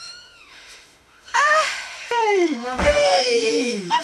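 High-pitched, meow-like wailing voice calls that glide in pitch. They are faint at first, then turn loud about halfway in, ending in one long call that falls in pitch.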